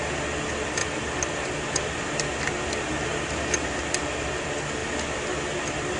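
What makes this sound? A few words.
lock pick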